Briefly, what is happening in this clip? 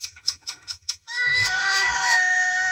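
Domestic cat meowing.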